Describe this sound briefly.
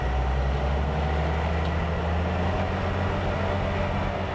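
UAZ off-road vehicle's engine running steadily under load while it winches itself through deep snow, with a steady whine over the engine note that wavers slightly in pitch.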